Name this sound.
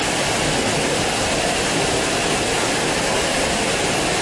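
weir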